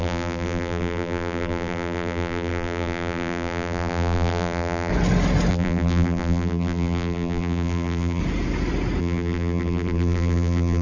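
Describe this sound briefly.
Belarus 2011 utility tractor's diesel engine idling steadily.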